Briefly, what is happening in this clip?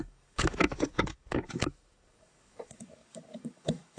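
Hands fitting a plastic printer side mount and its small machine screws.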